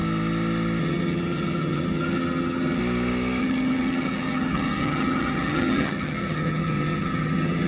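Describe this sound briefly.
Yamaha snowmobile engine running under throttle at a mostly steady pitch. Several times the pitch falls and climbs back as the throttle is eased and reopened.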